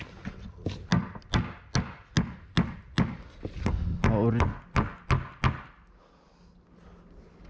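Claw hammer striking repeatedly, fixing a wooden board to a metal profile: a steady series of sharp knocks, about two or three a second, that stops about five and a half seconds in.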